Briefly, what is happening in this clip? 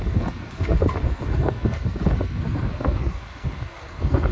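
Rustling of clothing brushing close against the microphone, with scattered clunks and clicks of metal parts as a power steering pump is worked loose and lifted out of an engine bay.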